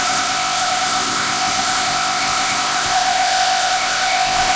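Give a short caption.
24-volt BYD battery-pack cooling fan running at about 19 volts: a steady rush of air with a whining blade tone.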